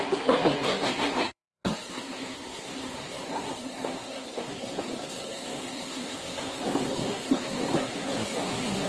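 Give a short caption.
Railway carriage running slowly along the track, heard from an open window: a steady running din with the wheels clicking over rail joints, and a faint hiss.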